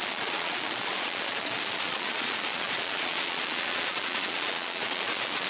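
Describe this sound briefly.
Waterfall rushing steadily, a dense even roar of falling water.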